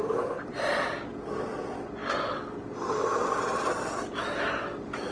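A man breathing hard, blowing out a run of heavy breaths through pursed lips, his mouth burning from spicy hot chips and hot sauce.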